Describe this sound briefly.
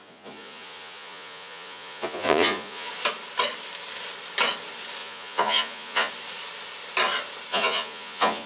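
Vegetables frying in a stainless-steel skillet.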